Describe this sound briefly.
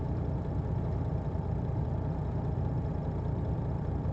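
Detroit Diesel Series 60 inline-six diesel of a 2002 MCI D4000 coach running steadily, heard from the back of the passenger cabin. A low, even drone with a couple of faint clicks.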